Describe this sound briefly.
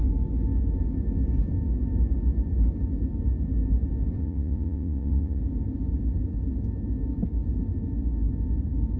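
Airliner's jet engines spooling up for takeoff.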